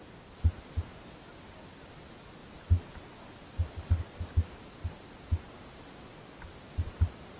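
Muffled dull low thumps, about a dozen at irregular intervals, with several close together near the middle, over a faint steady hum: knocks and bumps picked up through an action camera's mount and housing as the dirt bike rolls slowly over rough ground.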